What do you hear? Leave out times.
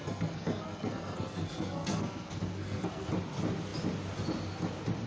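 Washing fastness tester (launderometer) running a test: its motor-driven rotor turns sealed steel cups loaded with steel balls and wash liquor. The result is a steady low hum under a continuous clattering rattle.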